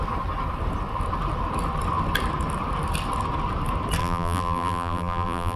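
Road bicycle rolling along asphalt, heard through a bike-mounted camera: steady wind and tyre rumble with a constant hum and a few light ticks.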